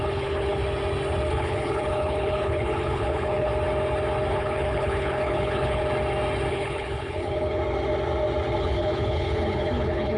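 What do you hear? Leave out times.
New Holland 8060 combine harvester running steadily while harvesting rice, a continuous engine drone with a steady mechanical whine from the threshing machinery.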